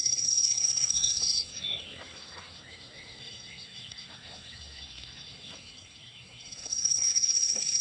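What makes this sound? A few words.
duck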